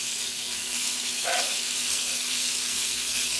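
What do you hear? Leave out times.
Shrimp and garlic chive stalks sizzling in a nonstick frying pan as they are stir-fried, with a steady hiss and the metal spoon clicking and scraping against the pan now and then.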